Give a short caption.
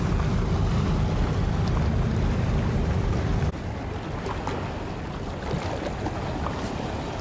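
Wind buffeting the microphone over water, with the low steady hum of a passing ship's engine.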